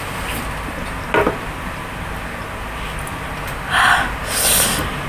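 A woman breathing hard against the burn of super-hot chili chips: a single sharp knock about a second in, then two loud, breathy huffs of breath a little past the middle.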